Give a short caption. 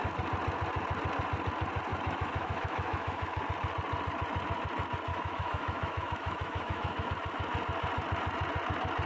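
A power tiller's single-cylinder diesel engine idling steadily, with a rapid, even beat of firing strokes.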